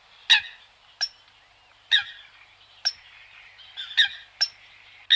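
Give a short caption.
Coots calling.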